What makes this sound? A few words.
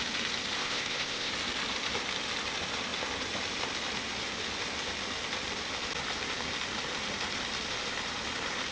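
waterfall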